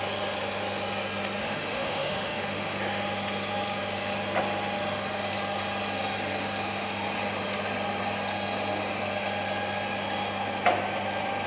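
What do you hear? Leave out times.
Robot vacuum cleaner running on a tile floor: a steady motor and fan hum.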